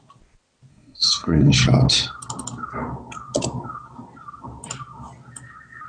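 A short unworded voice sound about a second in, followed by a run of light computer mouse clicks. A faint steady tone starts near the end.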